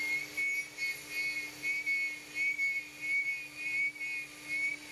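CNC router spindle cutting a rough pass in an HDU foam sign board: a steady hum under a high whine that swells and fades about three times a second as the bit works through the foam.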